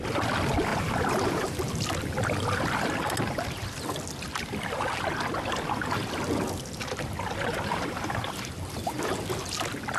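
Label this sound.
kayak paddle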